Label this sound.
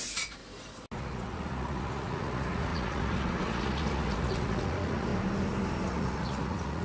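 spray can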